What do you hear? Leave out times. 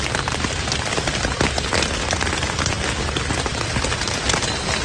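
Steady rain falling on a tarp shelter and forest leaves, many separate drops tapping sharply over the hiss of the rain.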